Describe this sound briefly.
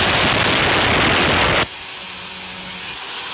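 Aluminium body of a PWK 28 motorcycle carburettor being ground against a spinning grinder wheel.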